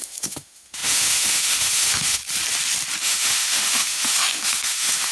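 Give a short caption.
Plastic bubble wrap crinkling and crackling as it is pulled off a toy wand.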